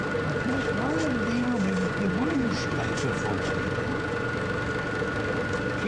berlin: friedelstraße - the city, the country & me: man looking for his dog
sewer works site early in the morning, water pump, a man comes around looking for his dog and bums a cigarette
the city, the country & me: february 6, 2014
Berlin, Germany, 6 February 2014